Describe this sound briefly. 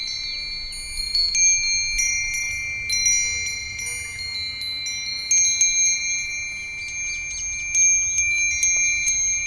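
Several Japanese metal wind chimes, among them Myochin iron fire-chopstick (hibashi) chimes and Nambu cast-iron bells, ringing together in the breeze.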